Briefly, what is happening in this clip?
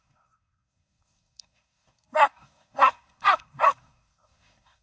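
Small terrier giving play barks during a romp: about seventeen short, high yaps in bursts of two to five.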